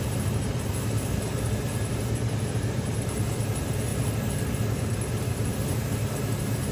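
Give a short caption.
Shoe-repair finishing machine running steadily, a low motor hum under a grinding whir as a leather midsole is sanded against its spinning wheels and belt.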